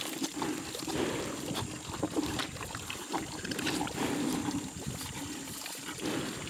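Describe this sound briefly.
Gir cows slurping whey from a plastic bucket held up to their muzzles: wet sucking and lapping in an irregular rhythm, with small knocks now and then.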